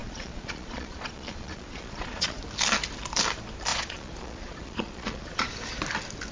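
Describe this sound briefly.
Close-miked eating sounds: wet chewing of jjajangmyeon noodles in thick black bean sauce. Several sharp, loud slurps stand out.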